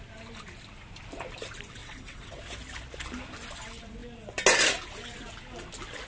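Pond water trickling and sloshing as a person wades waist-deep and gropes underwater by hand, with one short, loud splash about four seconds in.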